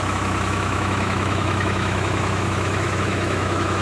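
Swaraj 744 FE tractor's three-cylinder diesel engine running steadily while it powers a wheat thresher, the engine's low hum mixed with the thresher's even whirring. The level holds constant.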